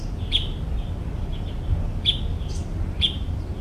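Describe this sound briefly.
Bird chirping.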